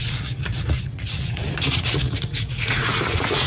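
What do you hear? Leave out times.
Paper and a thin paper napkin being pressed, folded and slid across a cutting mat by hand.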